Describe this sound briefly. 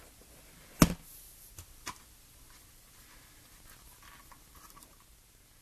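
Scattered sharp clicks and knocks with soft rustling from hands handling a portable DVD player and its cables.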